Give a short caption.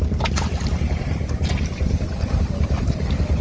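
A boat engine running steadily, a low pulsing drone, with a few scattered clicks and rustles from hands sorting wet fish, prawns and water plants in a plastic crate.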